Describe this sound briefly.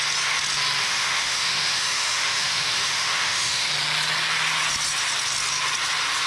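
Angle grinder cleaning dross and rust off the steel slats of a plasma cutting table.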